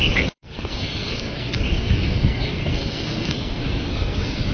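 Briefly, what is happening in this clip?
Outdoor ambience of birds chirping over a steady low background noise.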